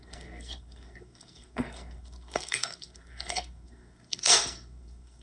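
Homemade slime being stretched, squeezed and folded in the hands, giving a series of short soft squelches and crackles, with one sharper, louder pop about four and a half seconds in.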